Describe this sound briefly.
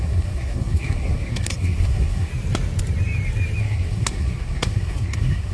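Wind rumbling on the microphone outdoors, with faint bird chirping in the background and scattered light clicks throughout.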